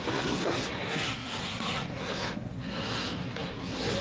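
English bulldog breathing and chewing close up as it bites and tugs a plush toy held in a person's hand: a steady rough, noisy sound with small irregular scuffs.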